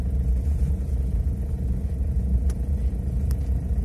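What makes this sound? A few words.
car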